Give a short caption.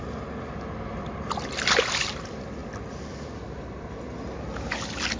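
Shallow water splashing as a released bream kicks free of the hand.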